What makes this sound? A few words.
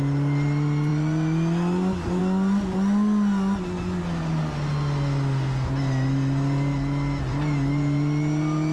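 race car engine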